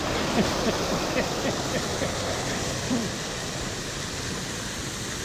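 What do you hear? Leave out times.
Sea swell surging over concrete landing steps and water pouring and splashing back off them, with wind buffeting the microphone.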